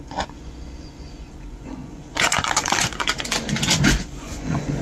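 Plastic packaging crinkling and rustling as it is handled. It starts suddenly about two seconds in with a quick run of crackles, then goes on as softer rustling.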